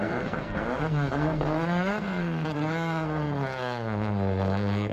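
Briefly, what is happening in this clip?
Rally car engine revving.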